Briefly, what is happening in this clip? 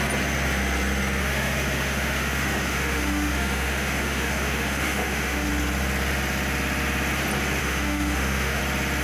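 Truck-mounted concrete pump running steadily while pumping concrete.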